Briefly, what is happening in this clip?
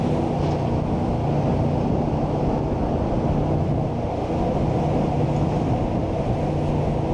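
A jet boat's engine running under way, with wind buffeting the microphone.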